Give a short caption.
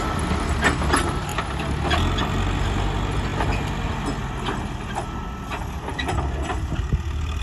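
Cat 434E backhoe loader's diesel engine running under load, rising and falling as the front bucket pushes and levels soil, with occasional sharp knocks from the bucket and loader.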